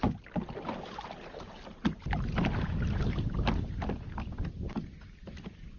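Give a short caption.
A kayak on the water being paddled and handled: irregular sharp knocks against the hull.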